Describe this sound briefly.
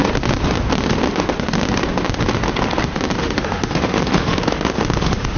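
Aerial fireworks display: a dense, unbroken barrage of shell bursts and crackling, the bangs running together without a pause.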